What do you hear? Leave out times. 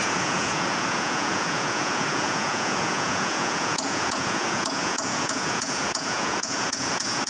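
Runs of rapid metal-on-metal hammer taps on the steel hub of a Linde R16 reach truck's load wheel as the wheel is worked loose for replacement, over a steady background hiss.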